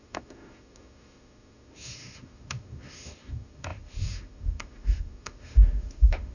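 Plastic stylus tapping keys on a handheld inkjet printer's touchscreen: a run of light clicks, about one every second, one per letter typed. Low soft thumps of the device being handled come in the second half.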